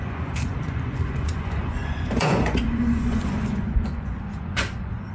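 A few sharp clicks and knocks of hand tools and parts being handled, with one louder clunk about two and a half seconds in, over a low steady hum.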